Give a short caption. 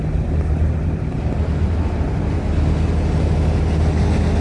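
Steady low engine hum over the wash of small waves.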